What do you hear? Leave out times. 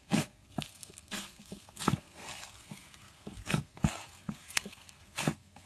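Fluffy slime being squeezed and stretched by hand, giving off irregular sharp crackles and pops as it pulls apart.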